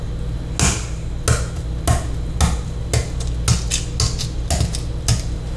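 Hard-boiled egg tapped against a granite countertop to crack its shell: about nine sharp taps, roughly two a second, the first the loudest, followed by fainter clicks near the end.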